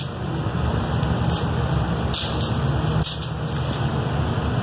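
Steady low room hum with a few light clicks and taps.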